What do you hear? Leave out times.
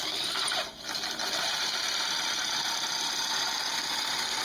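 Corded electric drill spinning a wooden dowel through a Veritas Dowel Maker, the cutter blade shaving it down to an arrow shaft: steady motor running with the hiss of the wood being cut.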